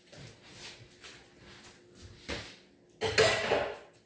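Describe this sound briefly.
Stainless steel steamer pot clattering as it is handled and set down.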